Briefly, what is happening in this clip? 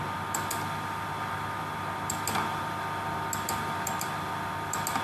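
Computer mouse clicking: about two dozen sharp clicks at irregular intervals, some in quick pairs, over a steady background hum with a few steady tones.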